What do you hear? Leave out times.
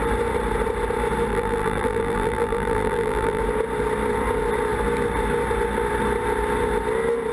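Water lapping with a few small knocks against a tunnel raceboat's hull.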